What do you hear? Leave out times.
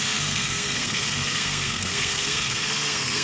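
Super stock pulling tractor's engine at full throttle hauling the weighted sled, loud and steady.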